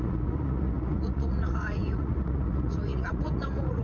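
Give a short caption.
Steady low rumble of road and engine noise inside a moving car's cabin.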